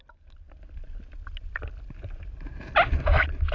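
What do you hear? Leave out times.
Muffled water sloshing and splashing against an action camera's waterproof housing as it moves between the surface and underwater.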